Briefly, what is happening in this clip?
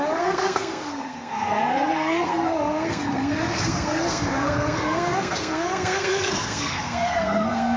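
Drift car engine revved up and down again and again, in quick rising surges, as the car slides with its tyres skidding and squealing.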